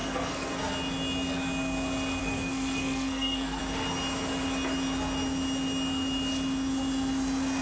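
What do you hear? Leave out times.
Thermwood CNC router spindle running at a steady pitch while its bit cuts a wooden post held on the rotary axis.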